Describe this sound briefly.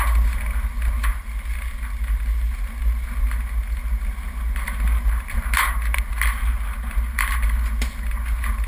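A four-wheel-drive vehicle driving slowly down a rough dirt forest track: a steady, loud low rumble of engine and tyres, with occasional sharp knocks as it jolts over stones and ruts.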